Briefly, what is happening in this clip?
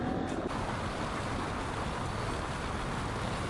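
Motorcycle on the move: a loud, steady rush of wind and road noise with the engine underneath.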